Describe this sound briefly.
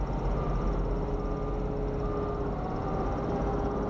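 Heavy diesel engines of earthmoving machinery (a bulldozer and dump trucks) running loud and steady, the engine pitch shifting as they work. A short run of faint, evenly spaced high beeps comes in late.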